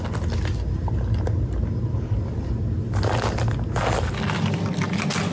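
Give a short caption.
Intermittent crinkling and rustling of unboxing packaging, tissue paper and a cotton dust bag, as a leather handbag is lifted and handled, in scattered short bursts over a steady low hum.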